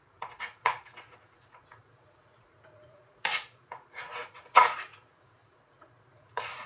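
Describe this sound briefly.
Kitchen prep clatter: a knife knocking on a plastic cutting board and cut tempeh pieces clinking onto a ceramic plate. Scattered, irregular knocks and clinks rather than a steady chopping rhythm.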